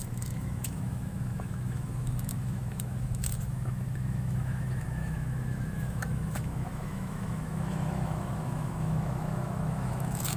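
Pomelo pulp being torn by hand from the segment membrane: scattered small, wet crackling clicks, the loudest near the end, over a steady low hum.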